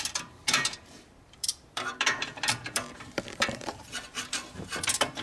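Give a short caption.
Ratchet wrench clicking in quick irregular bursts as a suspension nut on a car's front coilover and sway-bar end link is worked on and off.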